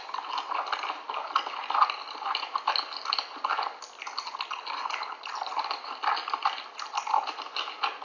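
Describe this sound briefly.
Close-up mouth sounds of raw cornstarch being eaten off a spoon: a continuous run of small crunching, squishing clicks as the powder is chewed.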